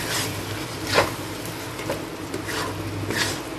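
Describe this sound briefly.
A spatula scraping and knocking against a nonstick wok as a thick sauce is stirred, in irregular strokes.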